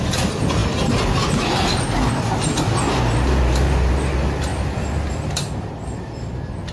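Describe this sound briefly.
Vehicles passing on a road.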